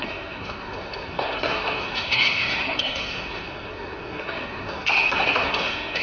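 Tennis rally on an indoor hard court: a series of sharp pops of the ball off the racket strings, the loudest about four and a half seconds in, with brief high squeaks of shoes on the court surface.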